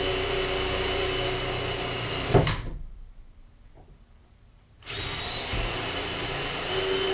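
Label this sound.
drill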